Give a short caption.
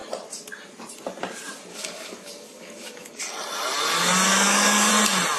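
Light handling clicks.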